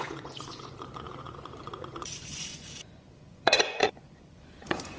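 The lid of a Staub tomato-shaped cocotte being set down with two sharp clinks, about three and a half seconds in, and a lighter click near the end. Before that there is a knock, a quick fluttering rattle and a brief hiss as ingredients are handled.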